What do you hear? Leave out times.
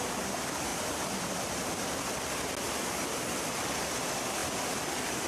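Loud, steady rush of falling water, like a cascade close to the microphone.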